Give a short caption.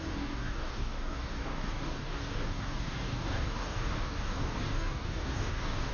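Steady road traffic on a busy city street: car engines and tyres making a continuous low hum.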